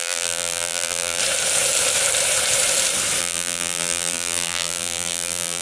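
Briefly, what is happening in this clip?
Oil and spices sizzling in an aluminium pressure cooker over a camping gas stove.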